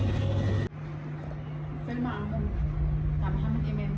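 Loud steady hum of a busy indoor lobby that cuts off abruptly about a second in. It gives way to a quieter, steady low hum with faint voices in a darkened cinema hall.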